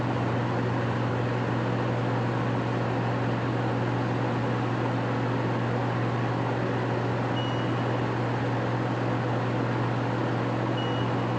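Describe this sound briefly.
Haas CNC vertical mill running with a steady low hum, broken by a few short hisses of compressed air and faint short beeps, during a tool breakage check and tool-length measurement between operations.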